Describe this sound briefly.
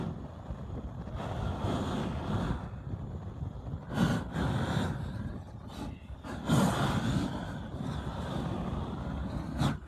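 Hose-fed roofing torch burning with a steady rushing flame, swelling and easing in surges as it heats a membrane patch to bond it over a roof drain. Now and then a sharp knock or scrape.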